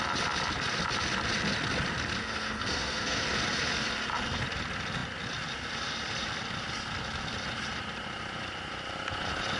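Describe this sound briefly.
Suzuki V-Strom 650's V-twin engine while riding, under steady wind and road rush.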